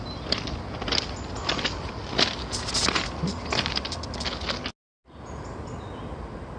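Footsteps and rustling through undergrowth, a run of irregular crackles and brushes against the phone, which cuts out suddenly about five seconds in. After that, a steady outdoor background with a few faint high chirps.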